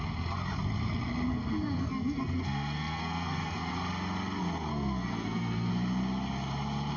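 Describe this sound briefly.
Pickup truck engine running as the truck drives along a dirt track, its note rising and dipping a couple of times.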